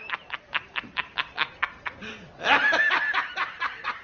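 A man laughing hysterically in rapid staccato bursts, about five a second. The laugh breaks into a louder, high-pitched held shriek about three seconds in.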